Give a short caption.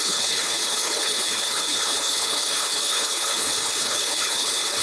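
Large band saw running without cutting, a steady high whirring hiss that holds even throughout.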